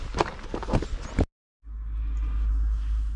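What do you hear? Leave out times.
Footsteps of a hiker walking down a mountain path, a steady run of step impacts, broken by brief silent gaps where short clips are cut together.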